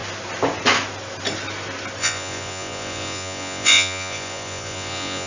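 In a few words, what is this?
tongs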